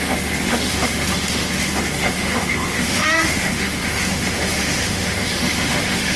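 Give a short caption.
Domestic geese honking.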